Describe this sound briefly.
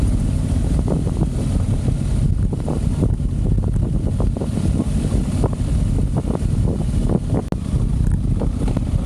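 Motorcycle engine running steadily under heavy wind buffeting on the microphone, with frequent short knocks and rattles.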